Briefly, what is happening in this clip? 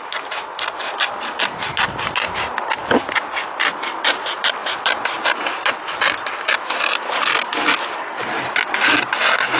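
Roofing underfelt membrane being handled right against the microphone.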